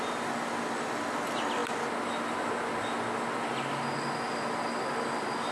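Steady background hiss with faint, short high chirps scattered through it, and one sharp click about one and a half seconds in.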